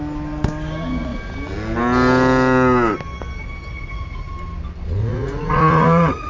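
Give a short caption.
Cattle mooing at a livestock market.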